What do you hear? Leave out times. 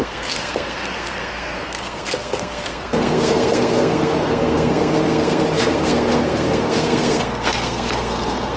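Food-prep clatter in a small kitchen: scattered short clicks and taps over a steady machine hum. The hum drops out and returns abruptly several times.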